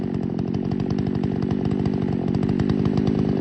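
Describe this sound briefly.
Ported Husqvarna 288XP two-stroke chainsaw at full throttle under load in an Alaskan mill, ripping a white oak log, its pitch wavering with the cut.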